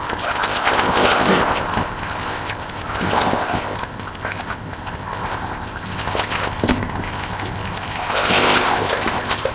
rijeka, preluka, sea, waves, rocks
Opatija, Croatia